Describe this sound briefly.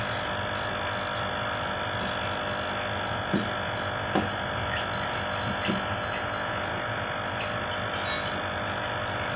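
Steady electrical hum from the aquarium setup, with about a dozen short, sharp taps scattered irregularly through it: fingers touching and tapping the aquarium glass.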